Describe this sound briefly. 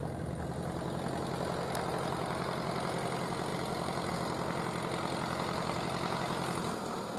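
Light single-engine, low-wing piston propeller plane climbing out after takeoff and flying past.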